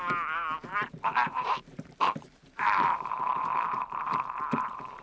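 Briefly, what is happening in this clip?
A long, wavering moaning and wailing voice of a reanimated corpse.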